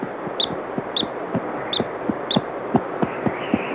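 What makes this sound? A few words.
hooves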